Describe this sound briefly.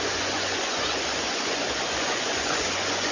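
Water rushing steadily down a waterfall, pouring and splashing over sloping rock slabs.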